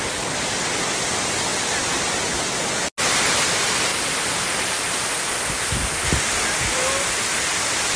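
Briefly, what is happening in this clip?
Waterfall.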